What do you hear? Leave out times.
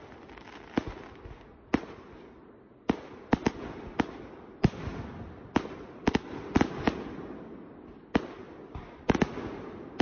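Display fireworks: aerial shells launching and bursting.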